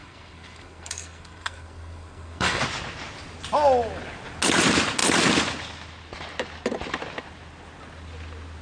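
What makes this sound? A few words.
shotgun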